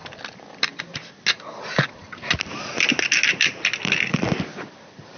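Handling noise: scattered sharp clicks and small rattles, with a denser patch of rustling and clicking about two and a half seconds in.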